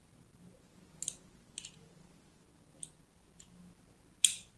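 A thin blade scoring crisscross lines into the surface of a bar of soap: short, crisp scraping strokes, about six of them, the loudest near the end.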